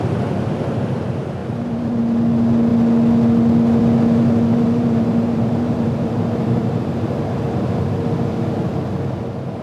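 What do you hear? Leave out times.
Steady rushing wind and engine noise of an aircraft in flight.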